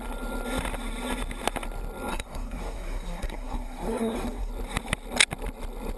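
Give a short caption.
Mountain bike rolling fast over a dirt singletrack trail, heard through a bike-mounted action camera: a constant rumble of tyre and wind with steady rattling and knocks from the bike and camera mount over roots and bumps.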